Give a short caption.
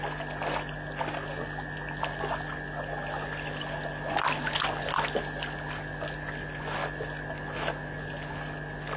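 African elephants drinking at a waterhole: water trickling, dripping and splashing as they draw it up with their trunks and pour it into their mouths, in many small irregular splashes.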